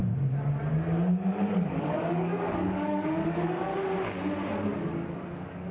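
Drag race car accelerating hard down the strip. The engine note climbs, drops sharply about one and a half seconds in at a gear change, then climbs again, and fades slightly near the end as the car pulls away.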